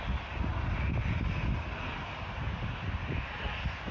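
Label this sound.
jet airliner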